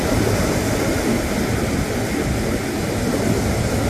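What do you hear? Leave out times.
Surf breaking and washing up a sand beach: a steady, low rush of waves that slowly swells and eases.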